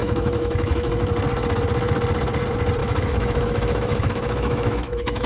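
Brother PQ1500SL sewing machine running steadily at speed, stitching a seam. It stops about five seconds in, with a click.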